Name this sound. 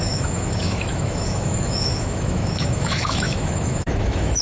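insect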